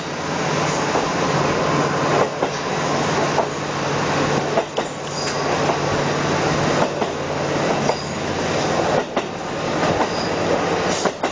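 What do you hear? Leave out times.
Inside a diesel railcar, likely a KiHa 40, running steadily along the line. A constant diesel engine drone sits under the rattle of the carriage, with the wheels clacking irregularly over rail joints.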